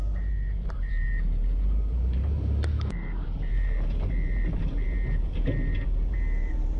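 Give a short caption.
Caterpillar 950F wheel loader's diesel engine running as the machine works earth, under a steady heavy rumble.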